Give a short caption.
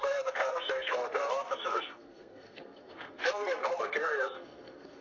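A man's voice speaking over a phone call, in two stretches with a short pause between, over a low steady line hiss.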